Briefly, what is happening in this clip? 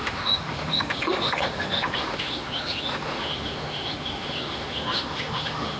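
Ducklings peeping: many short high-pitched calls, some in quick runs.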